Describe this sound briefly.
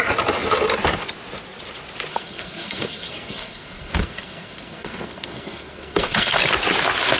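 Loose dirt, leaves and small stones being scraped and thrown off a rocky floor by hand, with stones clattering.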